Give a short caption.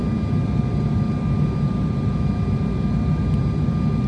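Airliner cabin noise on approach to landing: the engines and airflow make a steady low rumble, with a few faint steady whining tones above it, one of them wavering slightly in pitch.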